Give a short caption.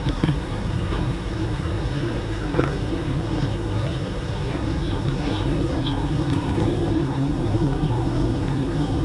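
Outdoor ambience: a steady low hum with one constant tone.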